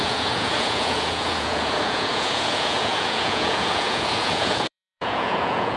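Steady rushing running noise of passing red regional and S-Bahn trains on the tracks below, broken by a sudden cut to silence for a moment about five seconds in.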